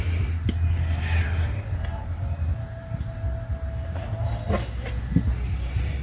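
Crickets chirping in a steady, regular pulse over a low steady hum, with the faint pour of thick gear oil from a plastic quart bottle into a funnel.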